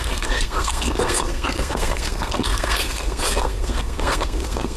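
Close-miked eating: chewing and biting into spicy seafood, with many small wet clicks and crunches from the mouth.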